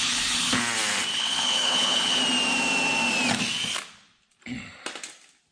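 Cordless drill running steadily as it bores a hole through the race car's body panel, which is thought to be fiberglass, then stopping about three and a half seconds in. A few brief clatters follow.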